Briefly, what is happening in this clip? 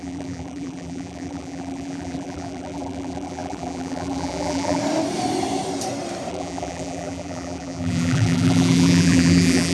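City buses and electric trolleybuses passing in street traffic. A steady drive whine rises in pitch as a trolleybus pulls away.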